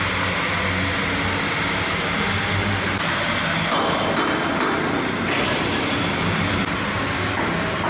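Hammer blows on steel: four sharp metallic strikes about three and a half to five and a half seconds in, then two lighter knocks near the end, over a steady industrial machinery hum.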